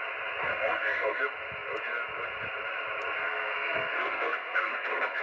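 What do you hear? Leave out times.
Single-sideband voice from a ham radio receiver, relayed through an amateur satellite transponder. It sounds narrow and telephone-like, with a steady hiss under the speech.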